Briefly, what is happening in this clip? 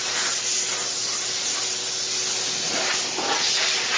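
Spray gun applying polyurea spray-in liner, hissing in uneven surges as it coats the boat's interior.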